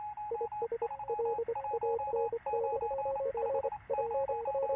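Morse code beeping from wireless telegraphy: short and long tone pulses keyed on and off rapidly, in two or three overlapping pitches like several signals at once.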